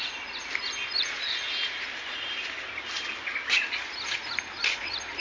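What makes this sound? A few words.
bird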